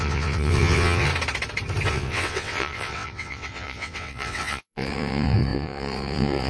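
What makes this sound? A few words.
diesel engine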